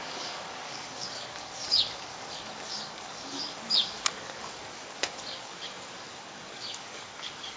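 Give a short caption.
Birds chirping.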